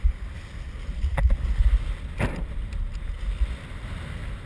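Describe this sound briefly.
Wind buffeting a head-mounted camera's microphone over the steady rush and splash of water along a sailing windsurf board.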